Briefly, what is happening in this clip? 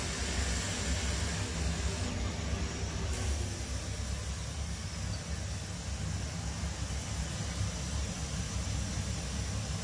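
Hwacheon G1 graphite machining center running, a steady hum and broad rush of machine noise.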